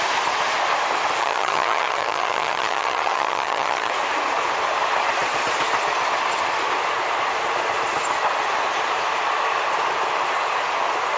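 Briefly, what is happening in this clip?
WDM3D diesel-electric locomotive working uphill on a gradient at the head of an express train.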